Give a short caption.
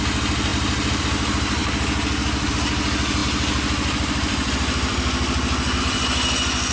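Sawmill band saw running with a steady, engine-like hum.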